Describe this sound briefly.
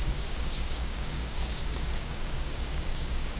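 Crochet hook working cotton yarn: soft, irregular scratchy rubbing as the hook draws loops through double crochet stitches.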